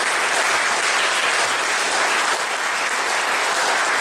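Audience applauding: steady, dense clapping from a crowd.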